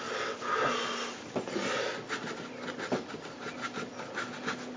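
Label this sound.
paintbrush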